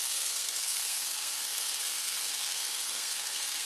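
Diced tomatoes, onion, garlic and serrano chiles sizzling steadily in hot oil in a stainless steel pan while they brown.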